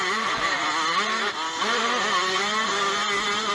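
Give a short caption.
Yamaha YZ125 two-stroke dirt bike engine heard on board, its revs rising and falling as it is ridden around a motocross track.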